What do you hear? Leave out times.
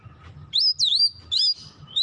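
Oriental magpie-robin singing loud, sharp, clear whistled phrases full of quick up-and-down slurs.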